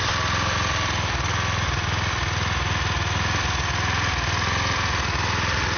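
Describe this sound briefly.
Briggs & Stratton single-cylinder engine on a gas pressure washer running steadily and evenly after a fix for rough running, low power and cutting out, which the owner calls much stronger and much smoother.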